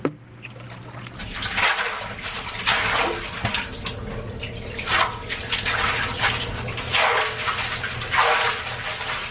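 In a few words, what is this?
water splashing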